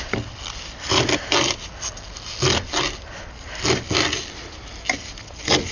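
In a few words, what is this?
knife chopping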